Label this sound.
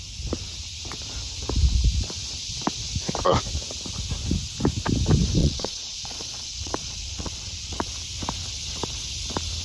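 footsteps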